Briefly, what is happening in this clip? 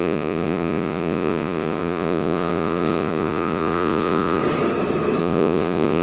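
Propane weed-burner torch burning steadily, a continuous rushing flame noise as the wand is worked over the weeds.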